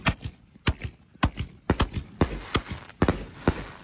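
Fireworks going off from a rack of mortar tubes: a rapid run of about ten sharp bangs, two to three a second, some coming in quick pairs.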